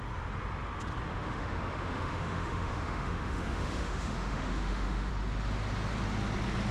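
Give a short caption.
Road traffic passing.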